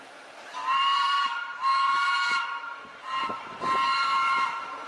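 Vintage subway train sounding its horn as it approaches: four blasts, long, long, short, long.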